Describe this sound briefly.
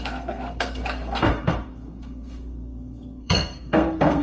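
Batter being beaten in a glass bowl: rapid, continuous clinking of a utensil against the glass.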